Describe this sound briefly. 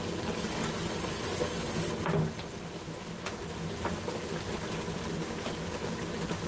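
Luffa, meat and tomato stew simmering and sizzling steadily in a nonstick frying pan while wooden chopsticks stir it, with a few sharp clicks of the chopsticks against the pan.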